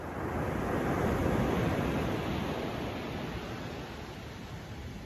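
Ocean waves breaking on a beach. The rush of surf swells up about half a second in, peaks, and slowly fades, and the next wave starts to build near the end.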